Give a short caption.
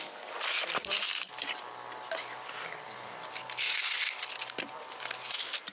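Knife crunching through a raw peeled onion, cutting it into wedges, in three main crisp bursts with smaller clicks between.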